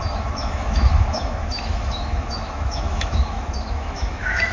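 Wind rumbling on the microphone, with a small bird repeating a short rising chirp about twice a second. Near the end a steadier whistled note starts.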